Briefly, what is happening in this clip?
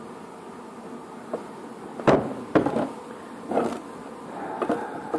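Metal parts of a homemade plastic shredder knocking and clinking as they are fitted into its frame by hand.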